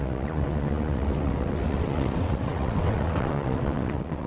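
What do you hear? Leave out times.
Busy city-intersection traffic noise: a steady mix of engines and tyres from passing and waiting cars and vans.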